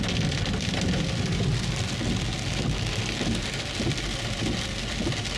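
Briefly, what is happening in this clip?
Heavy rain pelting a car's roof and windshield, heard from inside the cabin: a dense, steady patter of countless drops over a low rumble.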